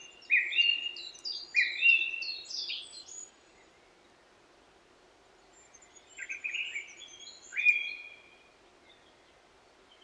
Lithuania, from the abandoned railway
biking on the abandoned railway, in the forest